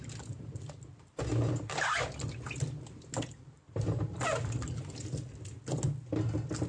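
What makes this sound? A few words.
water splashing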